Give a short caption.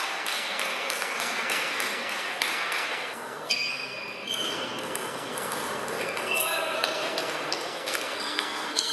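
Table tennis ball clicking back and forth off bats and table in doubles rallies, ringing in a large hall, with short high squeaks of sports shoes on the wooden floor between hits.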